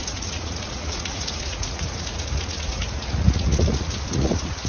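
Heavy rain falling steadily on a lawn, street and pavement, a dense hiss dotted with many small ticks of drops. A low rumble swells briefly about three and a half seconds in.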